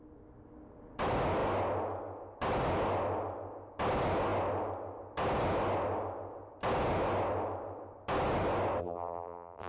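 Springfield Armory XD-E 3.3 9mm pistol fired seven times at a steady pace, about one shot every second and a half, starting about a second in. Each shot rings on in the long echo of an indoor range.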